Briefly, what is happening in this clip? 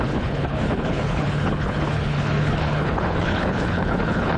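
Can-Am Maverick side-by-side engine running under way, its pitch rising and falling with the throttle, over steady wind noise on the microphone.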